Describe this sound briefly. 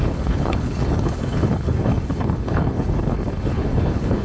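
Loud, steady wind and traffic noise from riding a motorbike through city traffic.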